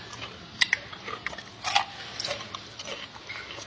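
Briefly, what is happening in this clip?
Gorilla chewing a crisp raw vegetable stalk: irregular crunches and mouth clicks, a few sharper and louder than the rest.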